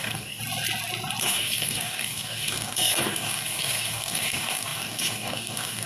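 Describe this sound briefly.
Egg frying in hot oil in a steel wok, with a steady sizzle. A metal spatula scrapes and knocks against the pan a few times.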